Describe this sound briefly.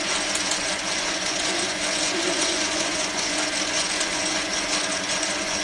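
Small metal lathe running steadily, turning a metal workpiece with a carbide indexable insert, with a steady motor and gear hum and a high whine.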